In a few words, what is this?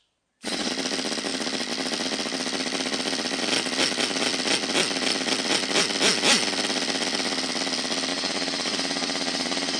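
model engine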